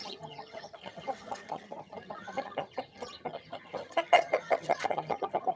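Aseel chickens clucking: a rapid, irregular run of short calls that grows louder from about four seconds in.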